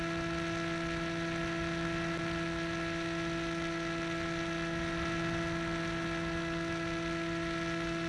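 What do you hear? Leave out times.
Easystar 2's electric pusher motor and propeller running at steady throttle in a climb, a constant whirring hum of unchanging pitch with airflow rush, picked up by the camera on the airframe.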